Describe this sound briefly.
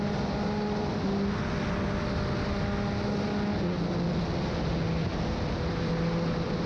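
Yamaha MT-09's inline-three engine running at highway speed, its note steady between a few steps up and down in pitch, with a heavy rush of wind noise underneath.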